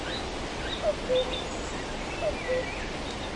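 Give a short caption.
Mixed birdsong over the steady rush of running river water.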